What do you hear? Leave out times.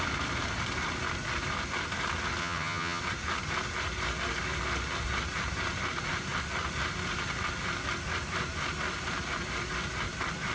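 Electric countertop blender motor running steadily at speed, blending a milk and dates shake in its jar.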